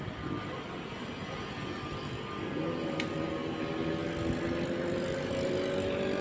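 Steady outdoor rumble of a distant engine, its note rising slowly in pitch from about two and a half seconds in.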